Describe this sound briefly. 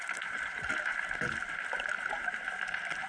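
Underwater sound picked up by a GoPro in its housing during a spearfishing dive: muffled water noise with a steady hiss and many scattered clicks and knocks.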